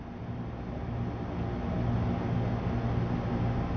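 Steady low background hum with a constant pitch, growing slightly louder over the first second or so and then holding even.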